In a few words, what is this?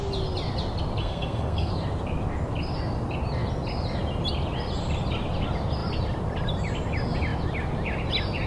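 birds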